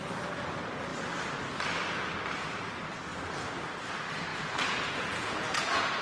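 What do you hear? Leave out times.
Ice hockey play in a rink.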